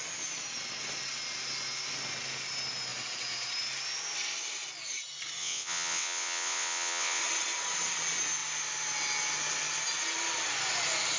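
DeWalt circular saw cutting through a wooden board, the blade's noise steady; near the end the motor's tone falls in pitch as the saw winds down.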